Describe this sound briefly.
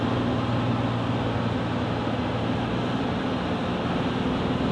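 Heavy off-road trial trucks' diesel engines revving and labouring under load, in several short clips that change abruptly one after another.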